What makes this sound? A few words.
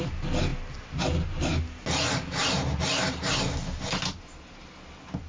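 tool jig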